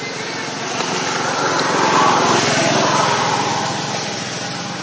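A motor vehicle's engine passing by, growing louder to a peak about two seconds in and then slowly fading.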